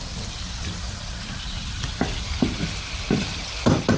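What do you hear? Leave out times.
Chopped beef frying in oil in a skillet, sizzling as it starts to give off its own juice, while being stirred with a wooden spatula.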